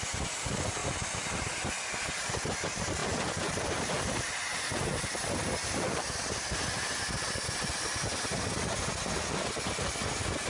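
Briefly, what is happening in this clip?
Plasma torch of a portable CNC cutting machine cutting steel plate.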